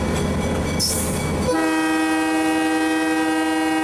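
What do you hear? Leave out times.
GE 70-ton diesel locomotive's air horn sounding the grade-crossing signal: long, long, short, long, with the last blast held longest. Before the first blast, the locomotive's diesel engine and wheels on the rails are heard from the cab platform.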